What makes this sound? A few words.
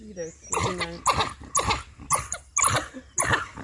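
wild dog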